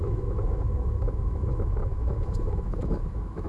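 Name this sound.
wind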